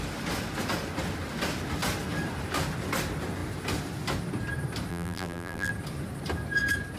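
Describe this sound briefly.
Taipingshan forest railway's small narrow-gauge tourist train running, a steady rumble with wheels clacking over the rail joints.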